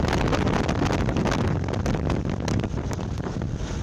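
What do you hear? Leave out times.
Wind buffeting the microphone over the steady rumble of a vehicle driving on a rough dirt road, with many small knocks and rattles.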